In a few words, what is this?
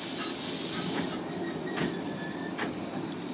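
steam locomotive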